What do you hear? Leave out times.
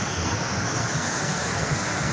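Steady rushing noise, even and unbroken, with no distinct knocks or calls.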